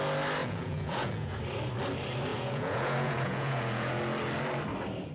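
Monster truck engine at full throttle as the truck drag-races down the track. It is a loud, steady drone with little change in pitch, and it falls away just before the end.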